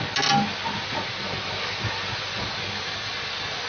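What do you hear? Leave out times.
Sharp plastic clicks and knocks from a refrigerator's thermostat dial and inner compartment being handled.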